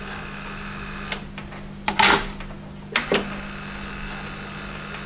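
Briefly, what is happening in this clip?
Sony CDP-103 CD player's disc tray mechanism, on freshly fitted belts and re-greased slide rails, cycling open and shut.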